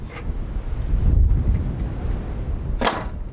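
A nail gun firing once about two and a half seconds in, a single sharp crack, as a siding board is fastened at the barn's gable, over a steady low rumble of wind on the microphone.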